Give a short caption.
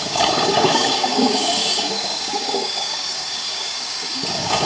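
Underwater.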